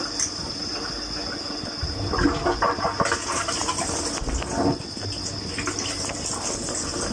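Water spraying and splashing inside a running dishwasher during its wash cycle, heard from within the tub, with louder surges now and then.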